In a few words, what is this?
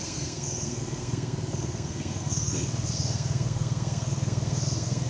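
vehicle engine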